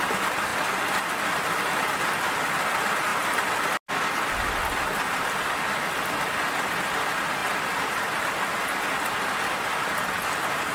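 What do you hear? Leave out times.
Steady rain falling, an even hiss of drops.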